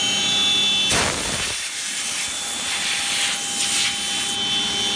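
CNC router spindle running with a steady high whine while its bit cuts a curved path through a wood sheet, with the hiss of the cut. A brief loud rush about a second in, and the cutting hiss grows louder for a while after.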